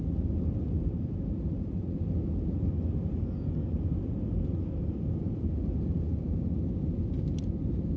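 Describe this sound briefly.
Steady low rumble of an airliner's jet engines and airflow heard from inside the passenger cabin during takeoff and climb, with a faint steady hum over it.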